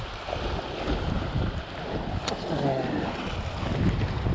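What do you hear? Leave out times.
Sea waves breaking and washing over shoreline rocks, with wind buffeting the microphone.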